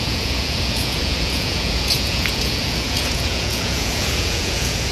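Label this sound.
background noise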